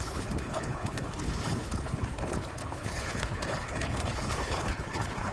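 Steady low rumble with many small knocks and rattles from a Yamaha YPJ-TC e-bike riding over a rough forest trail.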